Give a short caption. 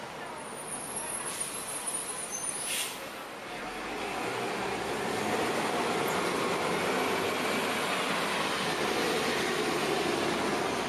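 A diesel city transit bus passing close by.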